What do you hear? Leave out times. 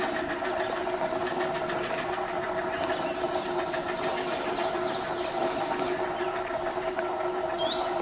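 A faint, steady low hum throughout.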